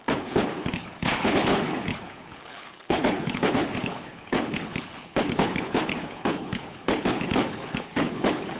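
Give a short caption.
Fireworks display going off in rapid barrages.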